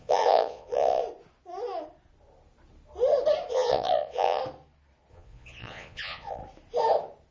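A baby laughing in repeated short bursts with brief pauses between them, the laughs coming thickest a little past the middle.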